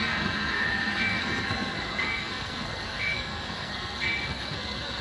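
HO scale model freight train rolling past with a steady rumble of its cars running on the track. A short, high, two-step beep repeats about once a second.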